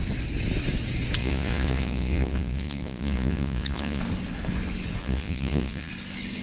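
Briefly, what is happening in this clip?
Wind rushing over the camera microphone and mountain bike tyres rolling on a dry dirt singletrack, with frequent clicks and rattles from the bike over bumps.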